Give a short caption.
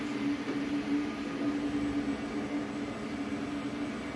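Steady hum of running machinery: a constant low tone over an even whir, unchanging throughout.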